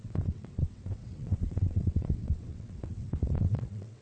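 Handling noise from a phone held close to a plastic blister toy package: irregular low thumps and soft taps, several a second, with a few sharper taps near the end.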